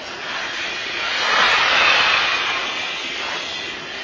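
A group of people blowing out hard together: a soft, breathy rush of air that swells to a peak about two seconds in and then fades away.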